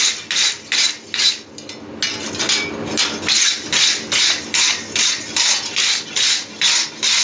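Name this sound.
hammer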